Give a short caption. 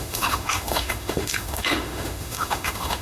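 Close-miked eating of spicy noodle soup with bok choy: wet chewing and crunching, with several short, louder slurps of noodles.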